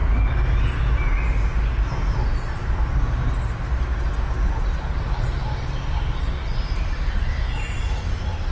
all the mornings of the ... - jun 23 2013 sunday 08:41